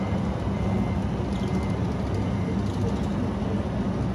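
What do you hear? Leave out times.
Scale RC truck running, its electric drive whining up and down in pitch over a steady low hum.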